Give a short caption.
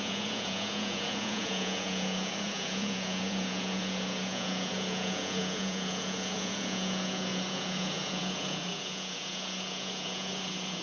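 International Harvester diesel pulling tractor running under full load as it drags a weight-transfer sled.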